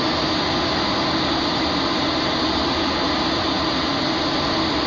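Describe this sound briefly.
Steady rush of air inside a glider's cockpit in flight on aerotow, with a faint low drone underneath that stays even throughout.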